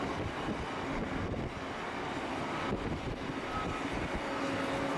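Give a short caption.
Boeing 787-8 jet engines running at taxi idle: a steady rumble with a faint tone that fades in and out.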